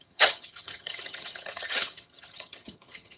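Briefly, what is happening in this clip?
Foil wrapper of a Pokémon card booster pack crinkling in the hands as it is torn open.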